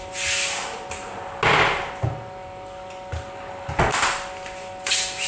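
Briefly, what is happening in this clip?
Kitchen cupboards and containers being rummaged through: several knocks and scraping rubs.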